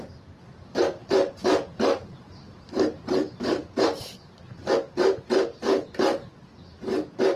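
Coconut meat scraped by hand against a grater. The strokes come quickly, about three a second, in runs of four or five with short breaks between the runs.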